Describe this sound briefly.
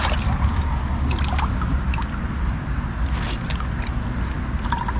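Water splashing and sloshing around a gloved hand holding a small wels catfish by the jaw at the surface as it is released.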